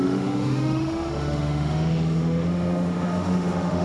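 Engines of modified Suzuki off-road 4x4s running as the vehicles drive slowly past one after another, one engine's pitch rising slightly in the first second before settling to a steady note.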